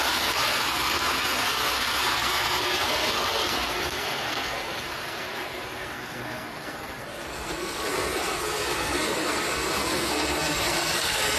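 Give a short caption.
O-scale Lionel model freight train rolling across a #317 truss bridge on three-rail track: a steady rumble and rattle of wheels on rail.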